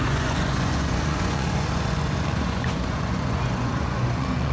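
A motor vehicle's engine humming low and steady.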